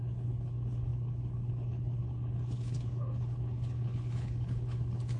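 A steady low hum with no breaks or changes.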